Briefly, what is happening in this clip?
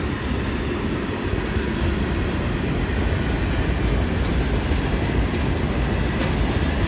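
Florida East Coast Railway freight train's hopper and tank cars rolling past: a steady rumble of steel wheels on rail.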